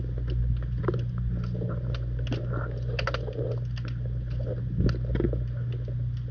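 Underwater sound picked up by a GoPro in its waterproof housing on the seabed: a steady low hum with scattered sharp clicks and crackles. A few louder knocks come around the middle and about four and a half seconds in.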